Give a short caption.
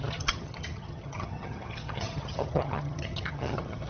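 Close-up eating sounds: chewing and biting with irregular crunches and small wet clicks, from people eating panta bhat, water-soaked rice, by hand with fried sides.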